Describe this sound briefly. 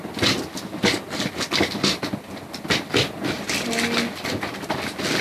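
Large scissors cutting and scraping at a cardboard box to get it open: a run of irregular snips, clicks and scrapes.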